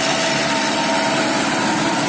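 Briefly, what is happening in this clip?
TAFE 5900 DI tractor's diesel engine working steadily under load while pulling an 18-disc harrow through dry ploughed soil.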